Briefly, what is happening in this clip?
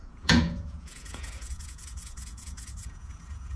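A sharp metal clank from the bench vice's sliding handle.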